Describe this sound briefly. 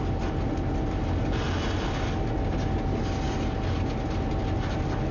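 Diesel locomotive moving along the track as heard from its cab.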